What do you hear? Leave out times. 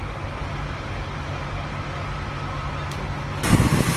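A heavy vehicle's engine running steadily.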